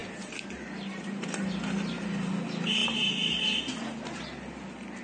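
A pigeon cooing low and wavering for about three seconds, with a short higher-pitched sound near the middle. Light clicks and rustling of paper leaflets and a plastic phone case being handled.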